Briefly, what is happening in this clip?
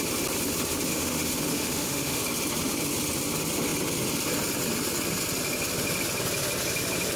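Maize sheller driven by a small stationary engine, running steadily with an even mechanical drone.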